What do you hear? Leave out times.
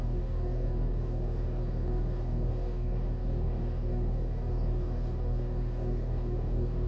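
New Holland F156.6A motor grader's diesel engine running steadily at a constant speed while grading a dirt road.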